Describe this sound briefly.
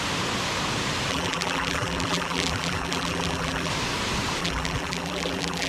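Waterfall pouring: a steady rush of falling water.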